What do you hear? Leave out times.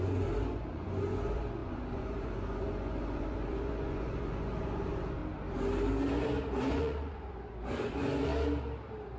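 Centurion BARV's Rolls-Royce Meteor V12 petrol engine running and revved again and again.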